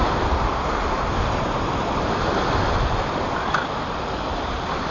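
Surf washing up the beach in a steady rush, with wind buffeting the microphone. A single sharp click sounds about two-thirds of the way through.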